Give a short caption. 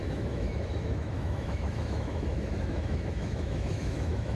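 A freight train's cars rolling past close by: steady wheel-on-rail rumble with the clickety-clack of wheels over rail joints.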